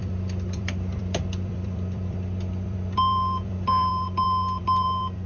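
Steady low drone of the Saab 340's turboprop engine noise with a few sharp clicks from the cockpit levers, then a cockpit warning tone beeps four times, the first longer and the next three short and close together, as the warning lights come on after an engine is shut down with its condition lever on takeoff.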